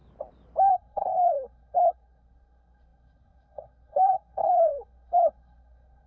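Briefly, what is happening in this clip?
Spotted dove cooing: five short phrases of three or four notes each.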